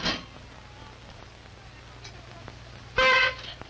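A horn blown once, one short loud honk near the end, used as a wake-up call.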